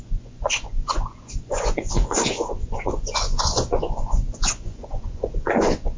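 Close-miked eating sounds: wet lip smacks and chewing clicks from a mouthful of soft pink cake, with a metal spoon scooping and scraping through the cake in the middle.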